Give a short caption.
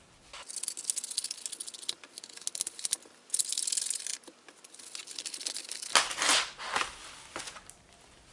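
Brown kraft-paper mailer being cut open with scissors and torn, its paper crinkling and rustling in several stretches, with a few sharp knocks and clatters of handling.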